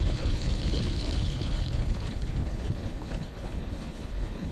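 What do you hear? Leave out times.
Wind buffeting a chest-mounted GoPro's microphone while a gravel bike rolls along a dirt and gravel track, mixed with tyre rumble.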